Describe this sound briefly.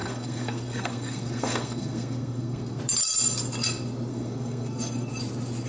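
Handheld power saw with a small cutting disc slicing through a thin perforated steel construction bracket.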